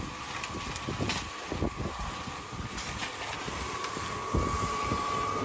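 Small electric cement mixer running, its drum turning with a steady hum, and irregular knocks as the concrete mix tumbles inside. A deeper hum joins near the end.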